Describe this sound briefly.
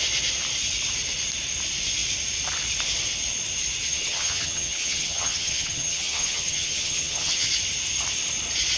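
Night chorus of crickets and other insects: a steady high trill with pulsing chirps over it, and a faint low rumble underneath.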